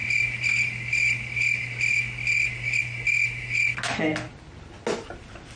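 Cricket chirping in an even pulse, about two chirps a second, stopping suddenly about three and a half seconds in. After that come a few soft rustles and clicks of a paper leaflet being handled.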